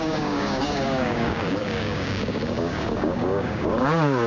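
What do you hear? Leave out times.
Fantic XX250 two-stroke motocross engine heard on board, revving up and dropping back again and again as the rider works the throttle around the track.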